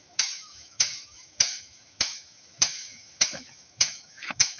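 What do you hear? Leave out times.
A thin wooden stick whacking a heap of harvested rice sheaves to thresh the paddy.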